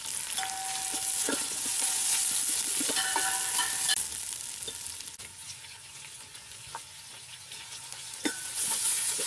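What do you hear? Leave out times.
Sliced onions dropped into hot oil in a stainless steel pot.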